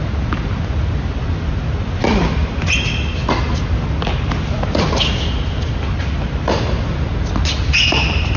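Tennis balls being struck and bouncing on an indoor hard court: a handful of sharp pops, the loudest about one and a half and four and a half seconds in, with short sneaker squeaks between them, over the steady low hum of a large hall.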